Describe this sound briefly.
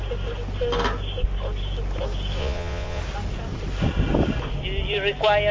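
Wind buffeting the microphone and sea water rushing past a sailing yacht.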